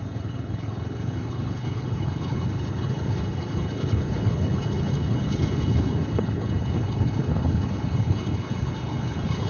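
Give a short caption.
Motorbike running along a road, with steady engine and wind noise.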